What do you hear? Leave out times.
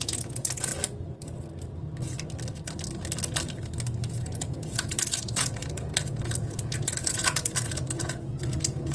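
Shiny plastic wrapper of a chocolate wafer bar crinkling and crackling as fingers pick and tug at its sealed end to tear it open.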